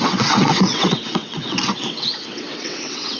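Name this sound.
gear handling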